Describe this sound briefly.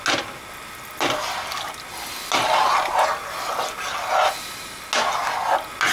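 Spoon stirring thick soup in a stainless steel pot, scraping and knocking against the pot's sides and bottom. A few separate knocks come first.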